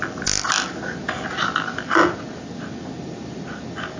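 Pliers snipping insulated electrical wires to length: two sharp snips about a second and a half apart, with small clicks of wire and plastic handling between.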